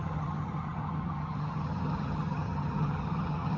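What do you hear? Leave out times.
Jet engines of a taxiing Boeing 737 at low power.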